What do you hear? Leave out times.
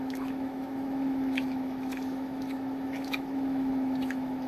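A person chewing mouthfuls of chicken teriyaki potsticker dipped in sweet chili sauce, with small wet mouth clicks scattered throughout. A steady low hum runs underneath.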